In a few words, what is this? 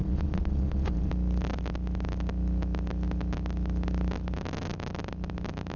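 static noise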